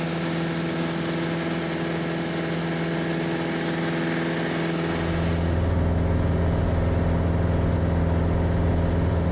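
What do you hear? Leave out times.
Single-engine light airplane's piston engine and propeller running steadily at high power as the plane takes off and climbs, heard from inside the cabin.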